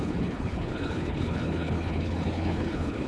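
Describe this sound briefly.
2004 Gillig Phantom transit bus running, with its Cummins ISL inline-six diesel and Voith D864.3 automatic transmission: a steady low engine drone that swells and eases in stretches, with thin high whines gliding up and down in pitch.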